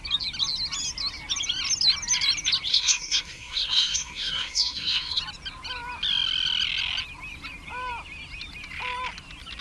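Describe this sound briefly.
Wetland bird chorus: many small birds singing and chirping together.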